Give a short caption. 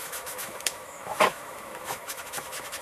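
Paper and clear plastic journal pages being handled on a craft desk: soft scratching and rustling with scattered small clicks, a few of them sharper.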